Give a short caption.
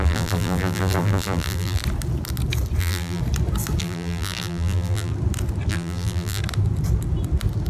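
Kebabs grilling on metal skewers over charcoal.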